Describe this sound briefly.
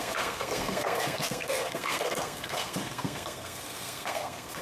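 A small dog eating from a stainless steel bowl: a run of short crunches and clinks as it chews its food.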